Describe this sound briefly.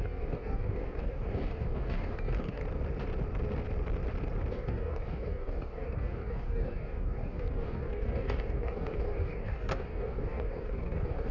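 Wind rushing over a bicycle-mounted camera's microphone, mixed with steady tyre and road rumble from road bikes riding in a group.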